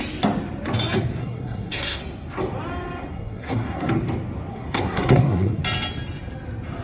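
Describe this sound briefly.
A 25CNC4A-2S CNC tube bending machine cycling through a bend program.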